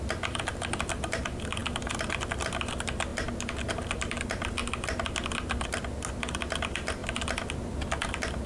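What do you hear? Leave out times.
Typing on a Royal Kludge RK104 Plus mechanical keyboard fitted with PBT keycaps.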